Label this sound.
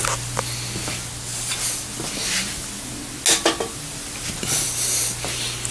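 hum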